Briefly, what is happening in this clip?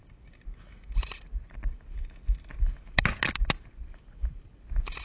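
Dry dune shrubs rustling and scraping against a player's gear as he pushes through the brush, with footfalls in sand.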